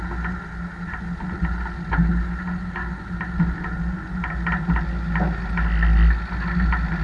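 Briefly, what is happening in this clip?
Tractor-towed Kverneland boom sprayer at work applying liquid fertiliser, heard close from the boom: a steady machine hum and low rumble, with scattered rattling knocks as the boom rides over the field.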